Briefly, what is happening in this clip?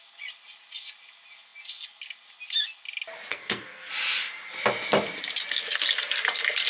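Infant formula being made up: a plastic scoop clicks and taps against a plastic cup in a quick run of small sharp clicks.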